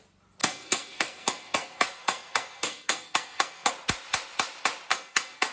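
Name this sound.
hammer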